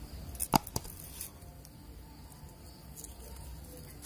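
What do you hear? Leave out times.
Garlic cloves being peeled against the blade of a bonti: faint scraping and skin rustle.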